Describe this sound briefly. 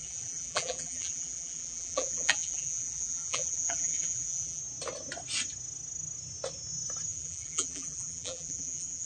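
Prawn crackers deep-frying in a wok of hot oil, sizzling, with chopsticks clicking and knocking against the wok as the crackers are turned and lifted out.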